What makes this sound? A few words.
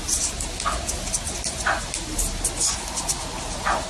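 crochet hook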